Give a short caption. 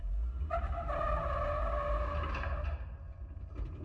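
Jeep Wrangler JK crawling over slickrock: a heavy, steady low rumble of the vehicle.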